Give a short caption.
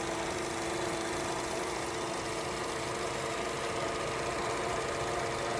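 A 2014 Chevrolet Sonic's 1.4-litre turbocharged four-cylinder engine idling, with a steady hum that the owner traces to the top front of the engine.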